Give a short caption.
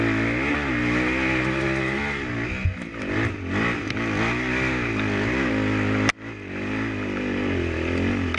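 Dirt bike engine ridden on a trail, revving up and down in quick swings as the throttle is worked over the bumps and climbs.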